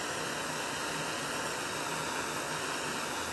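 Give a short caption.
Small brass pencil gas torch burning with a steady hiss while heating a small steel ratchet part for oil quenching.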